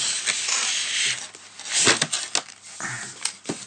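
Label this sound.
cardboard box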